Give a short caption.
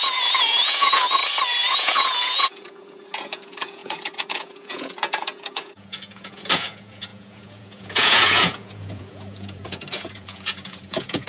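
Angle grinder with a flap disc grinding steel in two loud bursts, its whine wavering under load.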